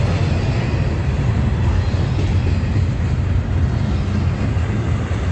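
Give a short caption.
Double-stack intermodal freight train's container-laden well cars rolling past: a steady, loud rumble of steel wheels on the rails.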